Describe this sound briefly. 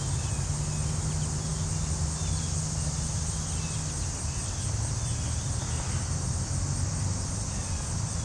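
Steady high-pitched chorus of crickets trilling, over a low rumble.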